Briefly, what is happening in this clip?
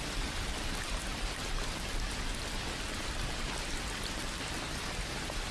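Steady rain falling, an even hiss with scattered individual drops ticking.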